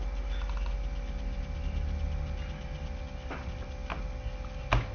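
Steady low electrical hum, with three sharp clicks in the last two seconds, the last one the loudest: keys being typed on a computer keyboard as a value is entered.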